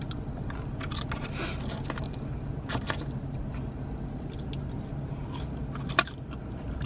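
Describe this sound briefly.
Close-up chewing and crunching of a Wendy's Loaded Nacho sandwich topped with crispy corn: repeated crunchy bites and wet mouth sounds.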